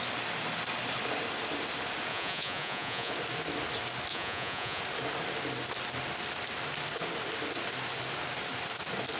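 Rain falling: an even hiss with scattered sharp drops striking close by.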